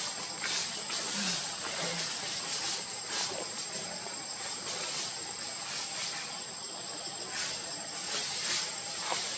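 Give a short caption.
Steady high-pitched insect drone, one unbroken tone, over faint forest ambience.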